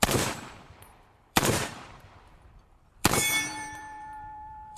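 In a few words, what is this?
rifle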